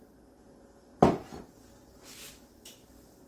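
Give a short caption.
Kitchen handling sounds at the counter: a light click.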